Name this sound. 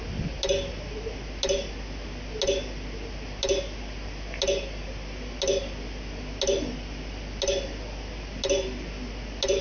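timer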